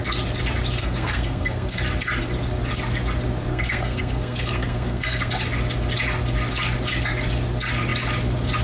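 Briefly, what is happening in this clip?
Cat lapping water from the thin stream of a small drinking fountain.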